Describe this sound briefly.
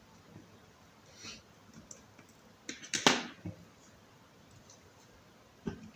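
Small precision screwdriver clicking and tapping against the metal-and-plastic frame of an Oukitel WP6 rugged phone as it works at the side edge. The clicks are scattered and irregular.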